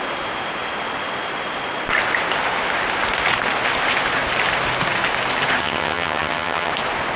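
Outdoor ambience picked up by a trail camera's microphone: a steady faint hiss. About one and a half seconds in, a new clip starts with slightly louder hiss and many scattered light ticks and crackles, busiest in the middle.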